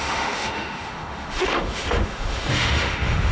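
A couple of short clunks from the levers and controls of a small riding mower being worked by hand, followed by low rumbling and light knocks near the end.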